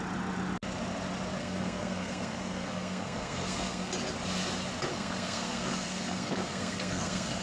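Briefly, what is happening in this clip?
A steady low hum and rush of background noise.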